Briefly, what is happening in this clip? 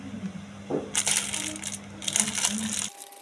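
Thin plastic packaging crinkling and tearing in the hands in several bursts as it is opened. Small chrome-plated steel mirror riser bolts clink against each other, under a steady low hum.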